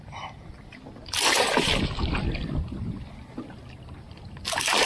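A hooked snook thrashing at the surface beside the boat, held by the jaw: two loud splashes, one about a second in and one near the end.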